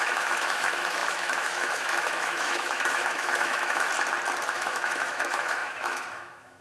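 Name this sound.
applause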